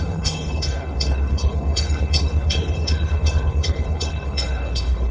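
A railroad bell ringing steadily, about three strikes a second, over the low rumble of an approaching train.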